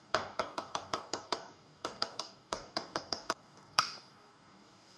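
Metal knife tapping the metal lid of a glass barbecue-sauce jar to break the vacuum seal: about sixteen quick, ringing taps in two runs. One louder pop follows as the lid is twisted and comes loose.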